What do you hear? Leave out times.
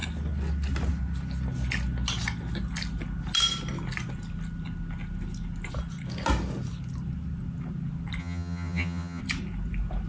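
Close-up eating sounds: sips of broth from a bowl, chewing, and spoon and fork clicking and scraping on a ceramic plate, in scattered short bursts.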